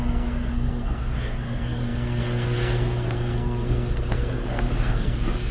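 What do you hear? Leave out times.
A steady low hum.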